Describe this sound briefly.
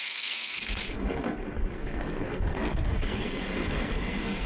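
A loaded bikepacking bike riding over a bumpy dirt singletrack, heard close from the handlebars: tyre rumble and wind noise with knocks and rattles from the bike and its bags over the bumps.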